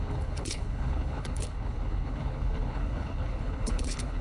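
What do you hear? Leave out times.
Silver war nickels clinking against each other in a palm as they are pushed about with a fingertip.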